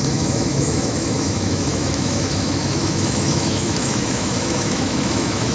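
Woodland ambience: a steady low rumble in the background, with a few faint, short high-pitched chirps scattered through it, typical of small birds calling in the trees.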